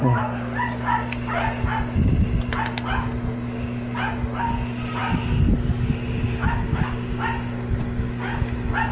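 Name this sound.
dog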